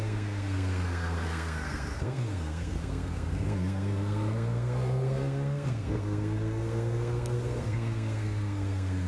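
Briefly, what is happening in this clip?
Honda Hornet motorcycle's inline-four engine under way, its pitch climbing and falling several times as the bike accelerates through the gears and slows again, with sudden drops at the gear changes.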